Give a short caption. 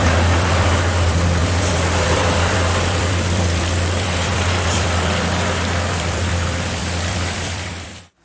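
Wheel loader's diesel engine running close by as the machine drives and turns.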